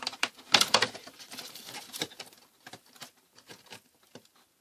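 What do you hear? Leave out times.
Hands handling a cut-down plastic water jug and a steel wire that holds a piece of foam in it: irregular crinkling, scratching and clicking of plastic and wire.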